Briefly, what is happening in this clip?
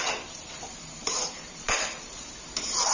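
Metal slotted spatula stirring and scraping cooked bottle gourd and chana dal around a metal kadhai.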